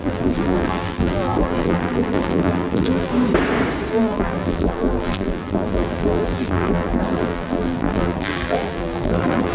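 MMA gloved strikes landing during a cage fight: a rapid, irregular series of sharp smacks and thuds, the loudest about three seconds in and near the end. Men shout from ringside over the hits.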